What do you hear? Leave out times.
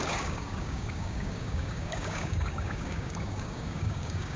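Water lapping and sloshing around a camera held at the surface of a shallow lazy river.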